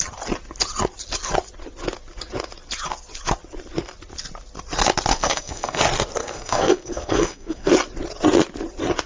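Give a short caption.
Close-miked crunching and chewing of hard, frosty pink freezer ice: a dense, continuous run of sharp crackles as chunks are bitten off and ground between the teeth.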